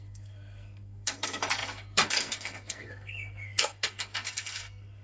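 Small plastic and metal parts from a stripped-down Vax handheld vacuum clicking and rattling as they are handled, in three quick bursts of light clicks: about a second in, around two seconds in, and near four seconds in.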